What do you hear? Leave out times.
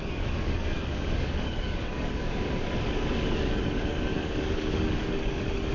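Motorcycle riding at steady road speed: dense wind rush on the microphone over the engine's even drone, with no clear revving or gear changes.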